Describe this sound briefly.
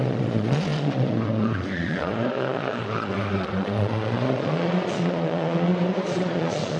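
Subaru rally car's engine being driven hard on a stage, its pitch rising and falling over and over as it revs up and drops through the gears.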